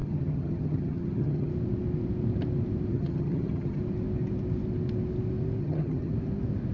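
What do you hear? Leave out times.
Cabin noise inside an Airbus A330-300 on its descent: a loud, steady roar of engines and airflow. A steady hum runs through it, rises slightly.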